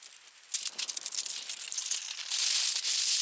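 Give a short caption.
A flexible stove-pipe strip of thin sheet metal being handled with gloved hands and rolled into a tube: long stretches of hissy metal scraping and rubbing.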